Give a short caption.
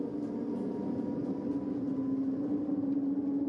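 Bombardier Flexity Outlook tram running along its track, heard from inside the tram: a steady electric hum over a low rumble.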